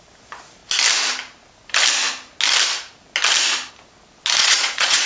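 Pump-action shotgun's slide racked repeatedly: a run of about six sharp clacks, some in quick pairs, each with a short ring-out, starting about half a second in.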